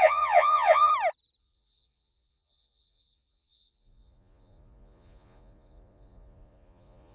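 Ambulance siren yelping, rising and falling in pitch about three times a second, then cutting off suddenly about one and a half seconds in.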